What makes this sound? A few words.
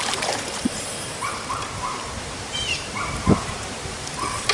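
animal calls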